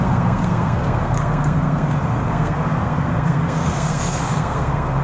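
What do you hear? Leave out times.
A few faint clicks and rustles of fingers picking food from a plastic takeaway tray while eating, over a steady low hum.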